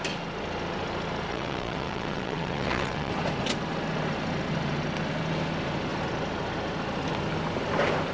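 Ford Bronco's engine running steadily as the truck drives a dirt trail, with tyre and wind noise over a low hum and a few short knocks or rattles.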